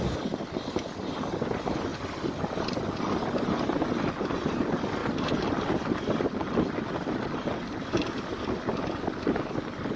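Wind buffeting the microphone: a loud, rough rush with irregular gusts.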